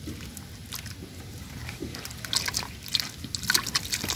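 Shallow muddy water splashing and squelching as it runs down a dug mud channel into a hole, with irregular wet crackles that grow busier and louder from about halfway in.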